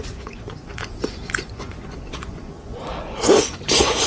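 A person chewing a mouthful of fried rice with lettuce, with faint, irregular wet clicks of chewing. Near the end there is a louder noisy burst with a brief murmur.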